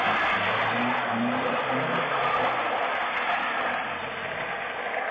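A car drifting: engine revving under load with dense, continuous tyre screech.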